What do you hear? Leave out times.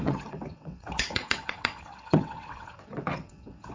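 Water running from a toy kitchen sink's faucet, with plastic toy food pieces clicking and clattering as they are handled.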